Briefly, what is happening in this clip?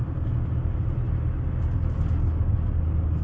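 A car driving at road speed, heard from inside the cabin: a steady low rumble of road and engine noise.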